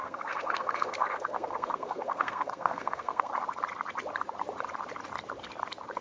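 Air blown slowly through a drinking straw into water in a plastic mug: one long, unbroken stretch of bubbling through a single exhalation, easing a little toward the end.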